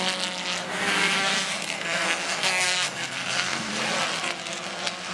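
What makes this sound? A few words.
race car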